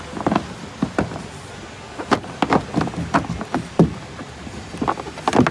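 Irregular plastic clicks and knocks as gloved hands work the trunk lid's trim cover and emergency release handle loose, with about a dozen sharp taps bunched in the middle.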